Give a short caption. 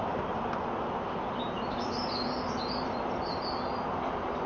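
Steady, distant noise of a Boeing 747-400's jet engines as the airliner rolls out after landing.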